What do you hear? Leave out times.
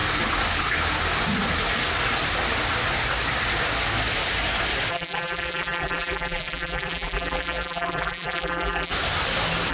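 Low steady hiss of outdoor background noise.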